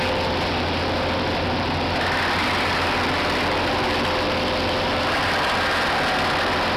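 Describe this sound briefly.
Wood-chip processing machinery running: electric motors and a belt conveyor carrying wood chips, a loud steady drone with a constant mid-pitched hum.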